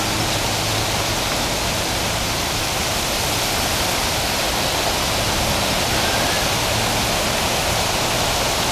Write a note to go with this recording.
a warm and windy day at the poplars. this recording can only give a glimpse on how the trees sounded. hitting the limits of the internal mics of the recorder. (Sony PCM D50)